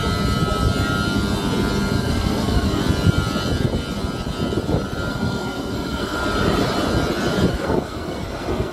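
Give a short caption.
Low rumble of a Moscow Metro train approaching through the tunnel.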